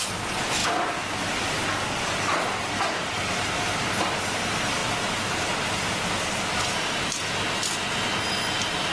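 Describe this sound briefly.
Steady machine hum and rumble as a steel rack of taralli trays is lowered on an electric chain hoist into a boiling-water tank. A few sharp metallic clicks and knocks come from the rack and chain.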